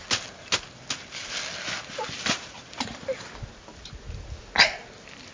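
Thin plastic bag crinkling in sharp snaps, about two or three a second, as flour is shaken and flicked out of it into a steel plate. After that the handling turns quieter, and there is one louder, short sound about four and a half seconds in.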